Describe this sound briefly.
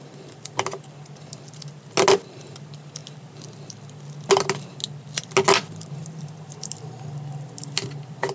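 Hands pressing and folding reinforced tape around a small battery pack of 18650 cells. The handling gives a few sharp clicks and taps.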